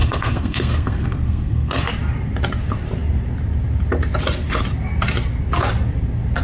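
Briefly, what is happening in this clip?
Paper user manual being unfolded and handled, a string of crisp rustles and crackles.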